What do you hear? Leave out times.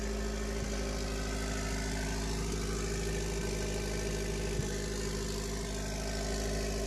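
Turbocharged Honda D16 four-cylinder in a 1999 Civic starting up, on its first start with the turbo fitted.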